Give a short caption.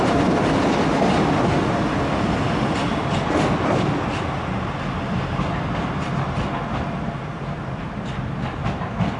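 Class 175 diesel multiple unit running in along the platform.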